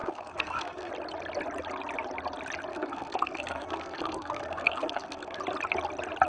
Soundscapes > Other
251006 Albi Ruisseau de Caussels Downstream rock stepbridge - In riffle - Hydrophone resting flat
Subject : Hydrophone recording near the downstream rock stepbridge of Ruisseau de Caussels. Here in the Riffle. Microphone placed under a few rocks to hold it inplace. Date YMD : 2025 October 06 Location : Albi 81000 Tarn Occitanie France. WIth a DIY piezoelectric hydrophone. Weather : Nice sunny day. Low to no wind. Processing : Trimmed and normalised in Audacity. Notes : Thanks to Felix Blume for his help and instructions to build the microphone, and Centre D'art le Lait for organising the workshop to build the DIY hydrophone. Note Rivers are low. Tarn probs has 1m less and Ruisseau Caussels some 30cm less.
under-water, Ruisseau-de-Caussels, FR-AV2, 81000, Hydrophone, Tascam, Albi, riffle, In-riffle